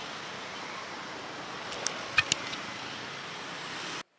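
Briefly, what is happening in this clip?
Steady road traffic noise.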